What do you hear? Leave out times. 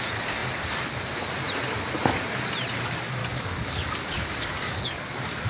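Bamboo grove rustling in the wind: a steady hiss of moving leaves.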